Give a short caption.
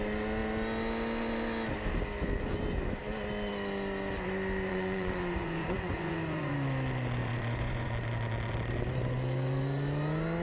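Kawasaki ZX-10R's inline-four engine heard close to its exhaust silencer at speed on track.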